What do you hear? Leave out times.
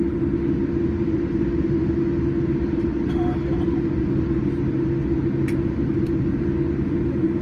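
Steady cabin noise aboard a Boeing 787-9 Dreamliner taxiing: a low rumble under a constant hum from the engines at taxi power.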